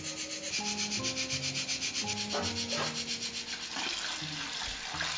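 Pressure cooker whistling: steam hisses out past the lifting weight in a loud, rapidly pulsing stream, about six or seven pulses a second, which cuts off abruptly near the end. Each such whistle marks the cooker at full pressure.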